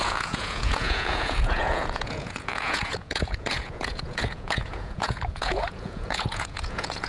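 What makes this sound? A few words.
footsteps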